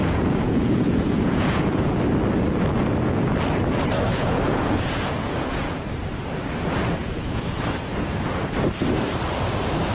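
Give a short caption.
Loud, steady rush of wind over the microphone during wingsuit flight: the airflow buffeting the jumper's camera at flying speed, with a couple of brief dips in level.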